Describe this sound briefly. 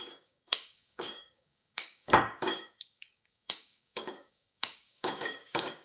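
A dark chocolate bar snapped into squares by hand, the pieces dropping into a glass bowl.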